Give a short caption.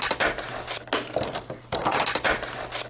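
Clear plastic blister packaging being handled and pulled apart, crackling and crinkling in an irregular run of sharp crackles.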